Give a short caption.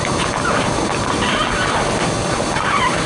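Newborn dachshund puppy squealing: three short, high, wavering squeaks, the first the loudest.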